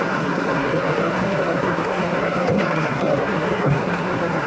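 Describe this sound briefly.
Polaris Sportsman 700 ATV engine revving hard under load as it strains against a tow strap to pull a pickup truck.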